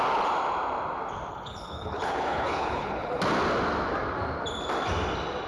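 Squash rally: the ball struck hard by racket and wall about every second or so, each hit sharp and echoing in the enclosed court, with short high squeaks between the hits.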